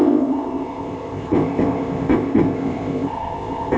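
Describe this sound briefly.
A KAI Commuter EA203 electric airport train arrives at the platform, with a whine that steps in pitch.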